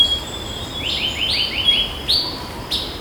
水上, 桃米里, Puli Township - in the woods
Birds singing, in the woods
Zoom H2n MS+ XY
26 April 2016, ~05:00